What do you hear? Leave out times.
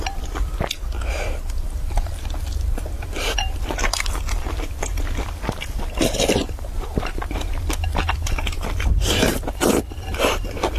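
Close-miked eating: biting and chewing a pan-fried bun dipped in spicy sauce, with many sharp mouth clicks and crunchy, wet chewing, over a steady low hum.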